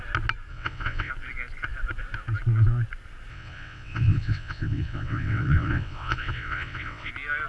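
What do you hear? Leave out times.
Scattered talk from a group of people nearby, over a steady low rumble and small knocks from a body-worn camera as the wearer moves.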